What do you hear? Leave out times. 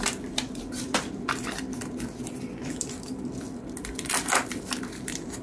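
Plastic wrapping being crinkled and pulled open by hand.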